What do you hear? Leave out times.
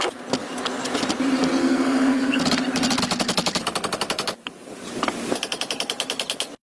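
Woodworking on wooden logs: a string of knocks and scrapes.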